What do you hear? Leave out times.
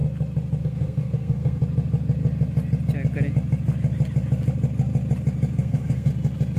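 Car engine running steadily at idle, a low, even throb.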